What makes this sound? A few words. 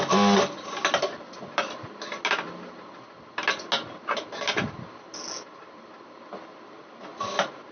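sewing machine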